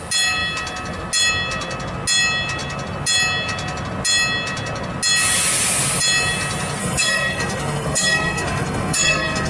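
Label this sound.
diesel train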